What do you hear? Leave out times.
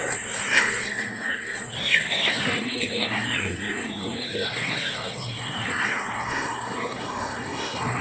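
Several birds calling and chirping in repeated short phrases over a steady high-pitched tone.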